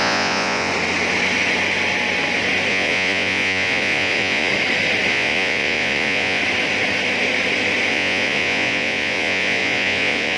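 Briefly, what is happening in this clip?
Kulmec air compressor and engine of an excavator-mounted rock-drill rig running steadily: a low engine hum under a loud rushing air hiss, with no drilling strikes.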